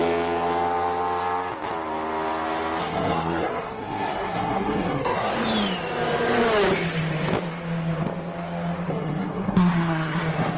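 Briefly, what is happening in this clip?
Racing car engines at close range as several cars pass in turn, each engine note climbing as it accelerates up through the gears and dropping in steps on downshifts under braking.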